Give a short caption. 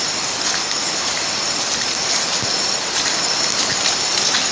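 Steady chorus of insects chirring.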